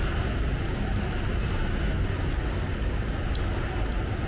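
Steady street traffic noise, a low rumble with a few faint clicks about three to four seconds in.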